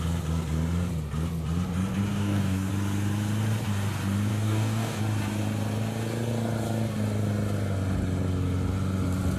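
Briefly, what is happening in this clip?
An off-road Jeep's engine revving hard under load as its wheels spin through deep mud. The revs rise and fall as the throttle is worked.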